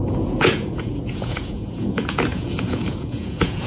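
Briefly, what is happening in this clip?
Handling noise as a loosely woven cloth dust bag is pulled down off a hard vanity case: fabric rustling.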